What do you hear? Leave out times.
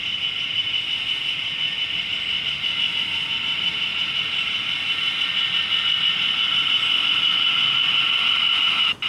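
OO gauge model Class 66 locomotive running with its train of autoballaster wagons: a steady high-pitched motor and gear whine with the rolling of the wheels on the rails, growing louder as the train comes closer.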